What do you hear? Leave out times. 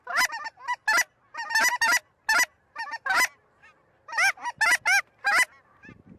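Flock of geese in flight, honking in quick clusters of short calls that overlap one another.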